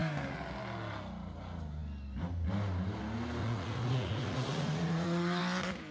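Porsche 911 rally car's flat-six engine working through a tight hairpin: the revs drop as it slows for the bend, then climb steadily as it accelerates out, with a sudden change in note near the end.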